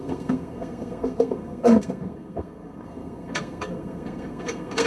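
Scattered plastic knocks and clicks as the lid is fitted and secured on a tumbler bowl of ceramic media, with one louder knock about two seconds in. The tumbler itself is not yet running.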